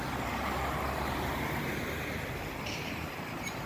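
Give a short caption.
Road traffic passing at a junction: engines and tyres of cars, vans and trucks.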